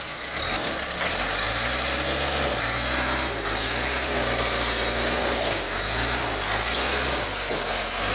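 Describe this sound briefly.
Case 580E backhoe loader's diesel engine running.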